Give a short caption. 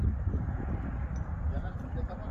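Low, gusty rumble of wind buffeting the microphone outdoors.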